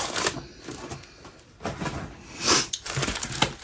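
Clear plastic packaging of stamp sets rustling and crinkling as it is handled, with a louder rustle about two and a half seconds in and a few soft taps.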